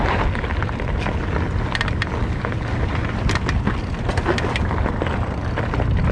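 Mountain bike riding over a rough trail: a steady low rumble of wind on the microphone, with scattered clicks and rattles from the tyres and the bike.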